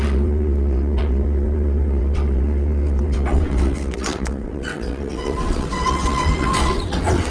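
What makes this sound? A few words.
elevator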